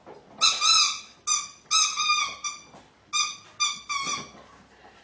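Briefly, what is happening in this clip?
French Bulldog puppy whining.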